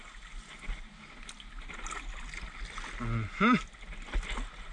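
Kayak paddle strokes through shallow, weedy pond water, with a few light knocks. A short voice-like sound comes about three and a half seconds in.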